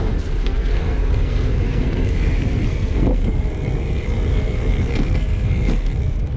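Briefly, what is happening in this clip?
Wind on a bike-mounted action camera's microphone over the steady rumble of a Scott Addict Gravel bike's tyres rolling on a dirt path, with scattered sharp clicks.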